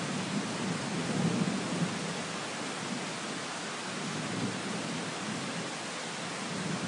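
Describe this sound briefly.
Heavy tropical rain falling steadily.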